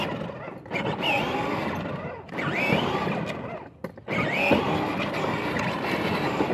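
Battery-powered ride-on toy car running, its electric motor and hard plastic wheels rumbling on asphalt, cutting out briefly three times as it stops and goes.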